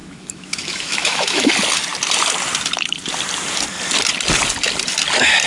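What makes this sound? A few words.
water splash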